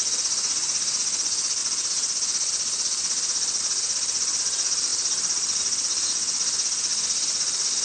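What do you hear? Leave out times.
A steady, high-pitched drone from a chorus of insects.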